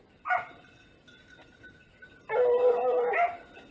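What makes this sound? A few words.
dog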